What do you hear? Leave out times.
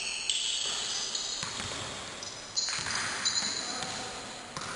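Basketball bouncing on an indoor court floor as it is dribbled and played, irregular thuds echoing in a large hall.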